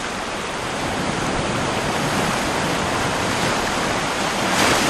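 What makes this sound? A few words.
water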